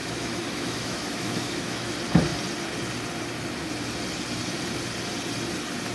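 Steady low hum and hiss of onions and tomatoes cooking in an aluminium pot on a gas stove, with one sharp knock about two seconds in.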